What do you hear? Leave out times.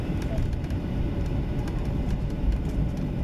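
Cabin noise aboard a Boeing 737-800 taxiing after landing: a steady low rumble from its CFM56 engines at taxi power and the aircraft rolling over the apron, heard from inside the cabin.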